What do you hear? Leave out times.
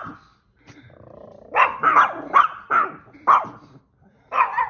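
Chihuahua alarm barking at something outside the window: sharp barks in quick runs of two to four.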